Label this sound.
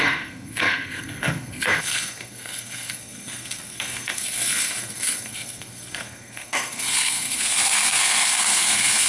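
seaweed crumbling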